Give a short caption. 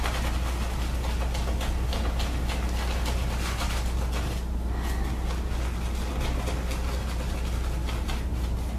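Shaving brush working lather on a face.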